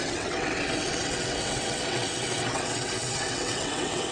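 Oxy-acetylene brazing torch burning with a steady, even rush of noise while it heats the copper joints of a heat pump's new reversing valve for brazing.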